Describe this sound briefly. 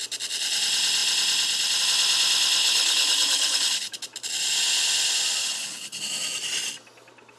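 Hand chisel scraping the rim of a spinning bandsaw wheel, a loud rough hiss as it cuts a slight crown into the wheel.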